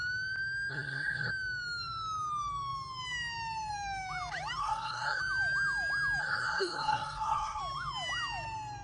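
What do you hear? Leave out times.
A recorded police siren: one long wail that rises quickly and falls slowly.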